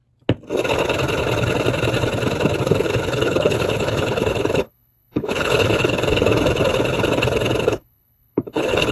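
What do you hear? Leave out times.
Metal bottom of a faucet cartridge rubbed back and forth on a wet sharpening stone: steady scraping in five long spells with short breaks, as the corroded sealing surface is polished smooth.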